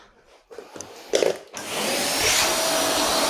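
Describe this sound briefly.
Light scraping and clicking of a flat metal tool on the small plastic watch frame, taking off old adhesive.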